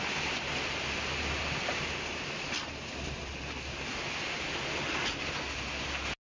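Concrete pump delivery hose discharging concrete during a slab pour: a steady rushing noise with a low hum that pulses on and off every second or two with the pump strokes. The sound cuts off abruptly near the end.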